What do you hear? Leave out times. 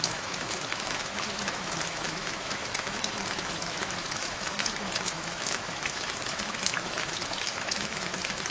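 Steady rain falling.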